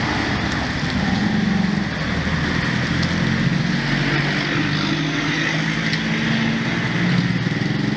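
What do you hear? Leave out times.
Steady outdoor street noise, mostly passing road traffic, mixed with the hiss of pork skewers grilling over charcoal.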